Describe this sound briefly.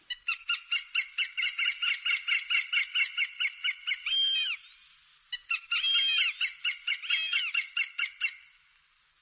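Recorded hawk calls played back to scare birds: a series of high calls with sweeping pitch, in short clips that cut in and out abruptly.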